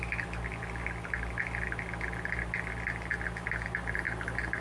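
Espresso trickling from a Flair manual lever espresso maker into a ceramic cup, faint soft irregular ticking over a steady low hum.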